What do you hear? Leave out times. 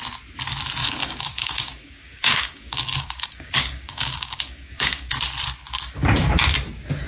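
Candy-coated M&M's chocolates clicking and clattering against one another as a hand rummages through them in a bowl and picks pieces out. The clicks come in irregular quick bursts with short pauses between.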